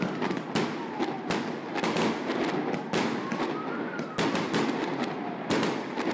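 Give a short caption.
Chinese New Year firecrackers and fireworks going off nonstop.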